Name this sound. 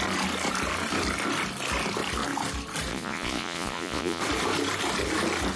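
water splashing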